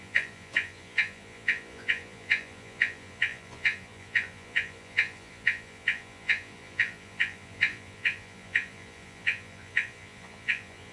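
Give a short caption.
A Class 37 model locomotive's sound decoder, heard through its small onboard speaker.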